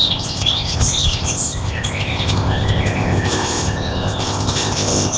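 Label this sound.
birds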